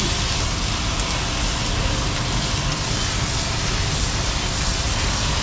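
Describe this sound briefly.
Paneer-and-onion filling and dosa batter sizzling on a large flat griddle, under steady road traffic.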